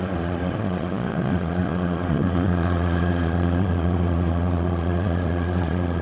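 Steady low drone of ship engines from a passing container ship and its harbour tug. A gust of wind thumps on the microphone a little over two seconds in.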